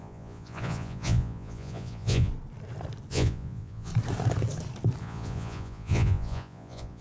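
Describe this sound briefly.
Hands squishing and stretching fluffy slime mixed with small beads and chunks: irregular sticky pops, clicks and crunches over a soft crackle.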